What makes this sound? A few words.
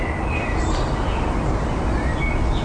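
birds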